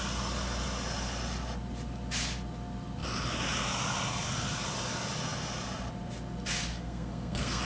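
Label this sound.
pencil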